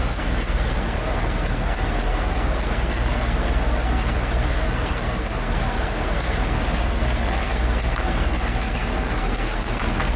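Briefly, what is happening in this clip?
A pen scratching on a painted brick wall in many short strokes as a signature is written by hand; the rough brick makes it a little hard to write.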